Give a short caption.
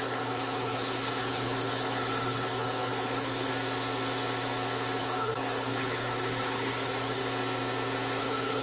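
Metal lathe running steadily, its gear drive whining in several steady tones, while a turning tool cuts a Delrin bushing blank down to size, peeling off stringy plastic chips.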